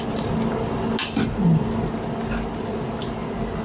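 Soup simmering in a pot on an induction cooker, bubbling over the cooker's steady low hum, with two sharp clinks of a metal utensil against the pan about a second apart.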